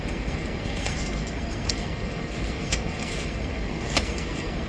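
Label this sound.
cardboard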